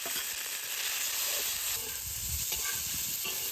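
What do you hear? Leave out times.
Diced fatty pork sizzling steadily in a hot wok as a metal spatula stirs it, with a few light knocks and scrapes of the spatula. The meat is starting to render its fat.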